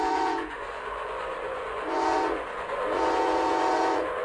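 Train whistle sounding a chord in three blasts: a long one, a short one, then another long one, over a steady rushing noise of a running train.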